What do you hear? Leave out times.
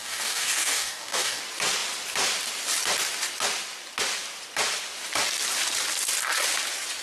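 Stone axe chopping into a thin tree trunk.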